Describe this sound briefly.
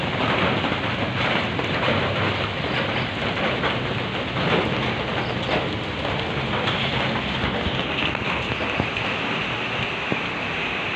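Steady rain falling, an even hiss.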